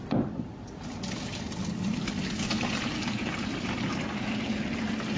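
Cooking water being poured off a pot of part-cooked basmati rice into a plastic colander in a stainless steel sink: a steady splashing pour that sets in about half a second in and grows a little louder. A single sharp knock comes just before the pour begins.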